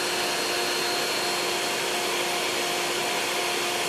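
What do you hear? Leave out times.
Sandpaper rubbing on a wooden handle as a steady hiss.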